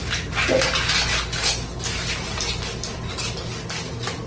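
Aluminium foil crinkling as gloved hands fold it around a section of hair: a run of irregular crackles, denser in the first two seconds and thinning out toward the end.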